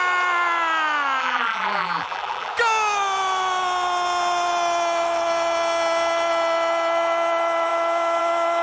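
A Spanish-language football commentator's goal call: a drawn-out shout falling away over about two seconds, then after a quick breath one long 'gol' held at a steady high pitch for about seven seconds, announcing a goal just scored.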